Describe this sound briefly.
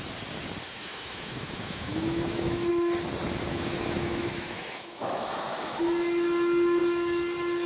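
Steam locomotive whistle of C&O 2-6-6-2 #1309 blowing several short and long blasts over loud hissing steam venting around the locomotive's running gear.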